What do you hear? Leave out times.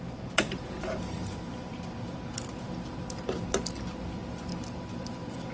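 A metal fork clicking and tapping against a nonstick grill pan while working through mashed potatoes. About six sharp, irregular clicks over a steady low hum.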